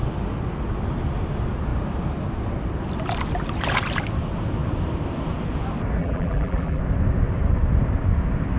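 Wind rumbling on the microphone, with a brief high, scratchy sound lasting about a second, roughly three seconds in.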